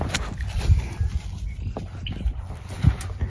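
Small electric garden cultivator churning soil: a low steady hum under a patter of small irregular knocks from the tines and thrown dirt clods.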